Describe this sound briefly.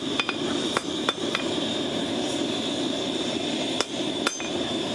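Hand hammer striking red-hot horseshoe-rasp steel on an anvil as it is drawn out into a blade: sharp, irregular blows in quick runs with short pauses, some leaving a brief ring. Under the blows runs the steady roar of the forge.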